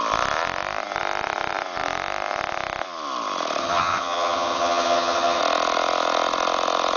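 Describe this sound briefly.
A restored Mono 48 chainsaw's two-stroke engine running.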